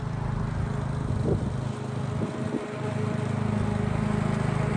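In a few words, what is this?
lawn mower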